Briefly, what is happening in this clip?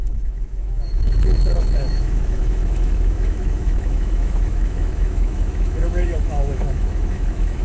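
Vehicle engine running loud and low, heard from inside the cab.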